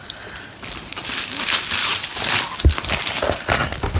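Diamond painting canvases and their clear plastic cover film crinkling and rustling as they are handled and laid on top of one another, with a soft thump about three seconds in.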